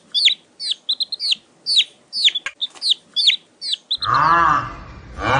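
Short, high, falling chirps repeated about two or three times a second. About four seconds in they give way to two louder, lower animal calls that rise and fall.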